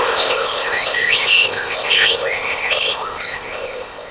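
Morning chorus of songbirds chirping and trilling over a steady pulsing chirp of crickets or other insects, the whole soundscape fading out over the last second or so.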